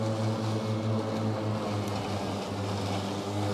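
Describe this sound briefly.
EGO 52-inch battery-powered riding mower running steadily as it cuts thick, wet, tall grass, with an even, constant drone.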